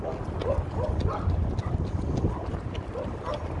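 Steady low rumble of road and wind noise from a slowly moving car, with faint short sounds scattered over it.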